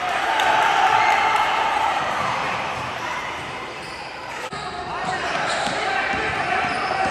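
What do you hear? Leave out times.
Basketball game in a gym with a hard floor: basketballs bouncing and shouting voices echo around the hall.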